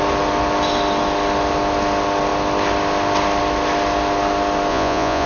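A steady hum of several held tones over faint room hiss, with a few faint ticks.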